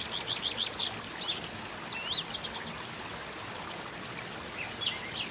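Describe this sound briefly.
Steady rush of a waterfall with songbirds calling over it: scattered chirps, quick trills, and a short buzzy note that recurs several times.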